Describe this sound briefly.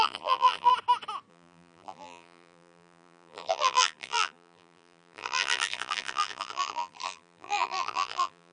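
A baby giggling in repeated bursts of laughter with short pauses between them.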